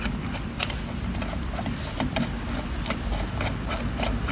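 Small irregular metal clicks and taps as a screw-type tappet puller is threaded and handled against the cast housing of a PE inline diesel injection pump, over a steady low hum and a steady high whine.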